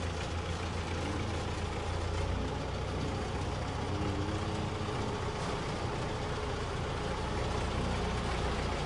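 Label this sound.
backhoe loader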